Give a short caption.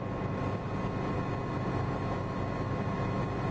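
Small helicopter's engine and rotor running steadily, heard from inside the cockpit during a descending approach: a continuous loud drone with a steady high whine over it.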